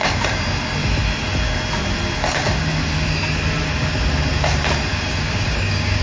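Handheld at-home laser hair removal device running with a steady fan hum, giving a few sharp clicks as it flashes against the skin.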